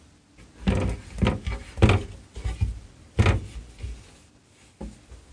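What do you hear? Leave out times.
Cupboard door knocking against its frame as a cat paws at it, trying to pull it open: one knock early.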